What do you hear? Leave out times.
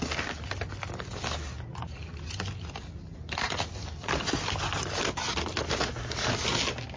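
Kraft paper bag being folded and smoothed by hand: paper crinkling and rustling with many sharp crackles.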